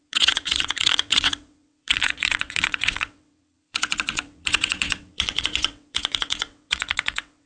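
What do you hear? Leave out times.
Mechanical keyboard with vintage Cherry MX Brown tactile switches, an aluminium plate and GMK keycaps being typed on in short bursts of keystrokes with brief pauses between them.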